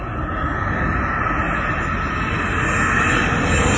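Radio-controlled model jet flying past, a steady rushing engine noise that grows steadily louder as it approaches.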